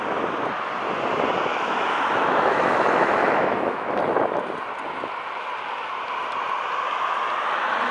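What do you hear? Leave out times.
Steady rushing wind noise on a microphone carried along with a moving bicycle, mixed with street noise.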